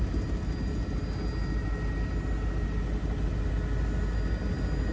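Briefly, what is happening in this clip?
Helicopter running as it comes in to land: a steady, fast-pulsing low rotor rumble under a constant high turbine whine.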